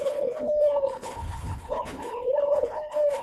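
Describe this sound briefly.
Ringneck doves cooing.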